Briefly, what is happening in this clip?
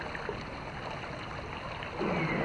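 Water lapping and dripping around a kayak as it moves along, with scattered small drips and knocks.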